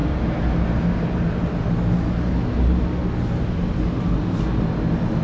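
Steady low background rumble of a large indoor hall, with a brief low thump about three seconds in.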